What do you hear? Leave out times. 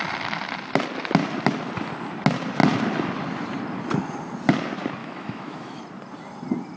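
Aerial fireworks shells bursting: well over a dozen sharp bangs at irregular intervals, some loud and some fainter, over a steady background hiss.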